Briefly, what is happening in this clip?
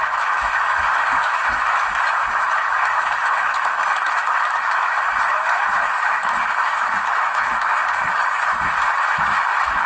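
Audience applauding steadily, heard thin and narrow through a television's speaker.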